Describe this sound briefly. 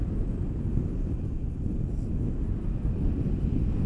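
Wind buffeting an action camera's microphone in paraglider flight.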